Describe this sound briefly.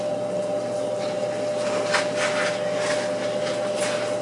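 Hampton Bay 42-inch ceiling fan from 1997 running: a steady motor hum with one clear tone over an even rush of air, with a few scattered short clicks.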